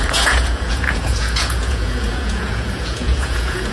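Low, steady wind rumble on a phone microphone, with a few faint handling knocks as the camera is moved; no gunshot is fired.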